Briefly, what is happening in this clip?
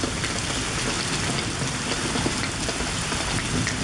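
Heavy tropical rain pouring steadily, a dense hiss full of close drop ticks.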